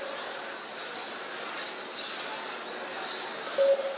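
Several Kyosho Mini-Z electric RC cars racing: a high-pitched motor and drivetrain whine that rises and falls in pitch as the cars speed up and slow down through the corners, over a steady hiss of tyres on the track. A short beep sounds near the end.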